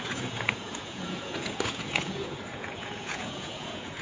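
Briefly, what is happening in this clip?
Newspaper wrapping rustling and crinkling as it is pulled away from a succulent's root ball, with scattered sharp crackles and ticks.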